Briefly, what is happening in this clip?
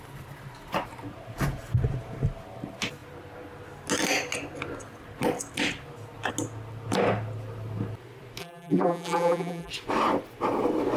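Hands handling and assembling a miniature model engine kit: scattered clicks and taps of small parts.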